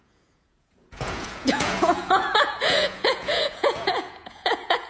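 A person laughing hard in quick bursts, starting about a second in, with knocking from the pet door's flap.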